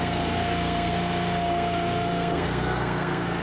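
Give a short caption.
Log splitter's 20 hp Honda engine running steadily.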